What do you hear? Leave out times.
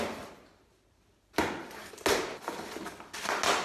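Cardboard packaging being pulled and torn open by hand: bursts of rustling and tearing with a few sharp knocks.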